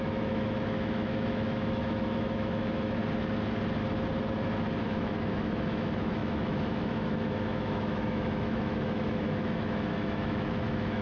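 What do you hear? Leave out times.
Two-stroke paramotor engine and propeller running steadily at climb power, a constant drone over a rush of wind noise.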